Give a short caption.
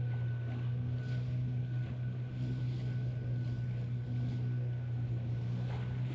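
A small open wooden boat's engine running steadily under way, a constant low hum, with water splashing around the hull.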